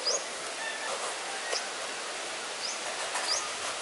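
Birds chirping outdoors: short, high chirps that rise in pitch, a second or so apart, over a steady background hiss.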